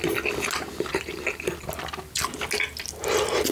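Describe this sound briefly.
Close-miked chewing of egg noodles and meatballs in gravy: wet mouth sounds with many short, sharp clicks throughout.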